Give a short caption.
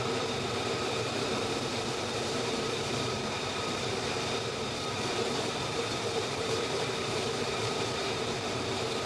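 Steady jet engine noise.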